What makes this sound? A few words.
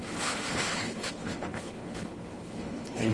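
melon slicer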